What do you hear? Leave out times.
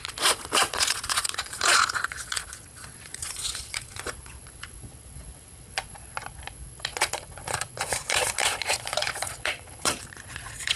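Plastic slime containers and their packaging being handled and opened, crinkling and crackling in bursts of sharp clicks, with a tearing sound.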